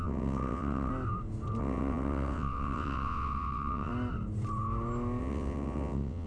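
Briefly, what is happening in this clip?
Car engine heard from inside the cabin, revving up and dropping back again and again as the car is driven hard around a course, with tyres squealing in long stretches as the car slides through the corners.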